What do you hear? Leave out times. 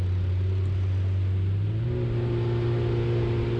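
Four-cylinder Econo4 race car engine running under load, heard from inside the car's cockpit.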